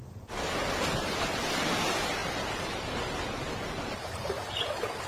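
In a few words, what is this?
river water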